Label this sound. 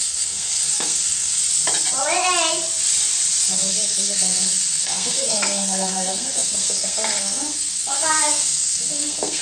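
frying pan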